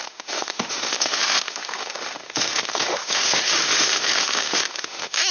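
Crinkling and rustling of material being handled, full of small crackles, with a short loud rasp near the end whose pitch wavers and falls.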